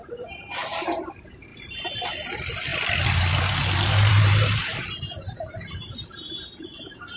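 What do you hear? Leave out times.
Kachoris deep-frying in a large kadai of oil, with faint crackles and the odd clink of a wire skimmer.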